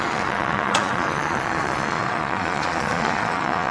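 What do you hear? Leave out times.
Butter and olive oil sizzling steadily in a frying pan as a seasoned salmon fillet is laid in.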